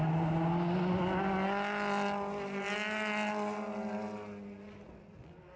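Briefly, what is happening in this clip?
A stream of BTCC touring cars, with turbocharged 2.0-litre four-cylinder engines, passing one after another through a chicane.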